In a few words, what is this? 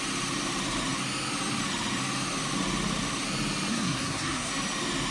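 hole saw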